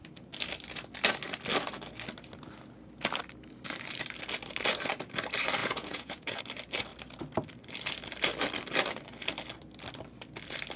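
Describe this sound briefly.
Foil wrappers of 2023 Panini Prizm football hobby packs crinkling and tearing as they are ripped open and handled, in uneven crackling bursts with short pauses.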